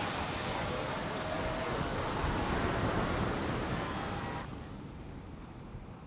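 Heavy surf breaking on a rocky shore, a dense rushing wash of water that drops abruptly to a quieter, gentler wash of sea about four and a half seconds in.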